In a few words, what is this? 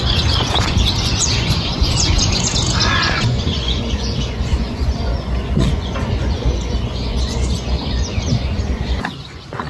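birds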